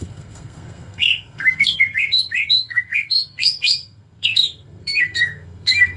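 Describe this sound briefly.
Caged cucak ijo (green leafbird) calling: a few short chirps.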